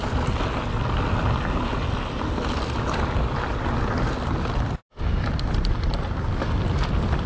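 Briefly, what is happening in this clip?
A mountain bike rolling along a wide, loose-surfaced track: steady tyre noise, with wind rushing over a helmet-mounted action camera's microphone.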